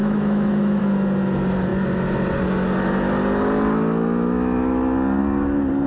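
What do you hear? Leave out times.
Race vehicle's engine running continuously at high revs.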